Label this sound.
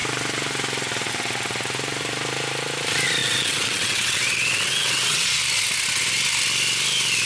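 motorcycle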